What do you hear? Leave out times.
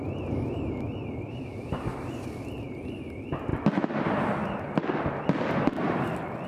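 Daytime aerial fireworks display: a dense, continuous rattle of shell bursts and firecracker reports.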